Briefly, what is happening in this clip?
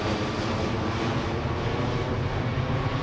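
Airbus A330 jet engines at takeoff power as the airliner climbs out overhead.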